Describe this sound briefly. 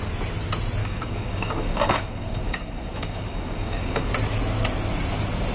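Scattered light clicks and knocks from handling the photocopier's sheet-metal board frame, boards and cable connectors.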